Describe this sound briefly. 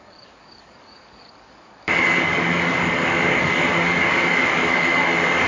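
Turbine aircraft engines running: a loud steady rush with a high whine over a low hum.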